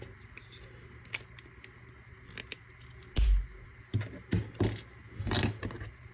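Sharp clicks and snaps of 3D-printed plastic support material being broken off a part with needle-nose pliers. A louder knock comes about three seconds in, followed by a run of clicks as the plastic parts are handled and set down on the cutting mat.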